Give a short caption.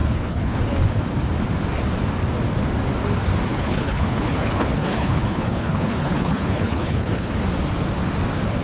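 Steady wind rumbling on the camera microphone, with a broad, even rush of ocean surf under it.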